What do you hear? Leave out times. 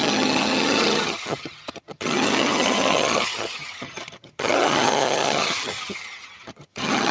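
Electric jigsaw cutting slots in a plastic barrel.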